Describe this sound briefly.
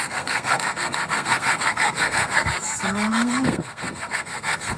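Handsaw cutting along a wooden board in quick, even back-and-forth strokes; the saw is dull and in need of sharpening.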